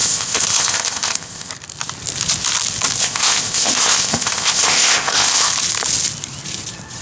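Dry, gritty clumps of grey sand mix crunched and crumbled by hand, breaking apart with grains pouring back into a plastic tub, in uneven crackling bursts with quieter stretches about one and a half seconds in and near the end.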